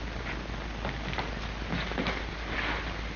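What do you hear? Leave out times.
Steady hiss and low hum of an old 1930s film soundtrack.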